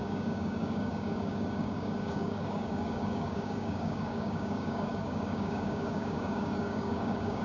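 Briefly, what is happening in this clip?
Blomberg WNF9448 front-loading washing machine running its final spin: the drum spins the load steadily with a constant motor hum.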